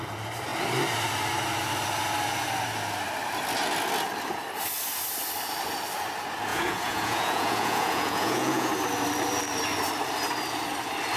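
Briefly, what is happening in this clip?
Heavy off-road trial trucks' diesel engines revving and running under load as they climb steep dirt slopes.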